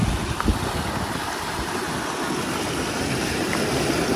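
Floodwater in a swollen creek rushing steadily, with a couple of dull thuds in the first second as gumboots wade through the shallow crossing.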